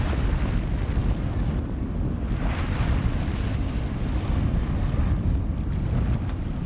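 Wind buffeting the microphone: a heavy low rumble that swells in gusts, over the wash of choppy water.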